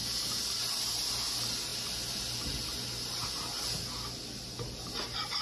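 Cold water poured into a hot flour-and-grease roux in a skillet, hissing as it hits the pan and turns to steam; the hiss starts suddenly, is loudest in the first second or two and slowly fades. Near the end a wire whisk starts clicking against the pan.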